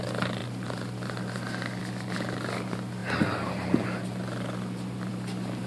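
Kitten purring steadily while it grabs and mouths a hand, with fabric rustling as it tussles on a towel; a louder rustle and a sharp click come about three to three and a half seconds in.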